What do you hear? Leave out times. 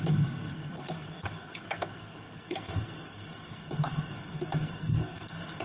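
Irregular clicks of a computer mouse and keyboard. Some come singly, some in quick runs, with a few soft low thumps among them.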